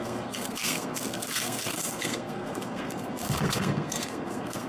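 Hands rubbing a salt, pepper and sugar seasoning onto raw pork ribs on a parchment-lined tray: faint rustling and scattered light ticks, with a soft thump about three and a half seconds in.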